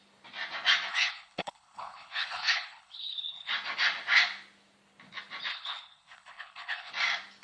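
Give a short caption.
A knife drawn repeatedly through risen dough, each cut scraping across the metal worktop.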